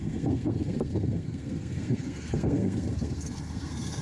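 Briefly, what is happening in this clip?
Rice combine harvester running in the field as it cuts and threshes, a continuous engine and machinery noise with uneven surges.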